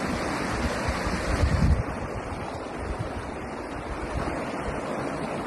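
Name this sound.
wind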